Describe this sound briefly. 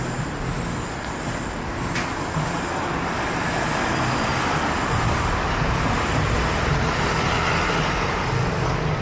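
Road traffic on a city street.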